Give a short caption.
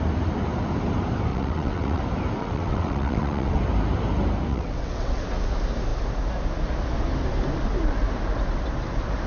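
Steady outdoor rush of flowing river water with wind buffeting the microphone.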